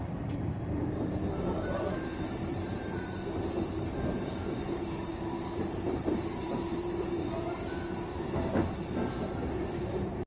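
Kintetsu Blue Symphony electric train running, heard from inside a passenger car: a steady rumble from the wheels and running gear with a steady hum that sets in about a second in, and a couple of faint knocks near the end.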